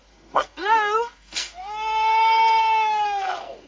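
A voice holding one long high note for about a second and a half, its pitch falling away at the end, after a few short rising and falling syllables.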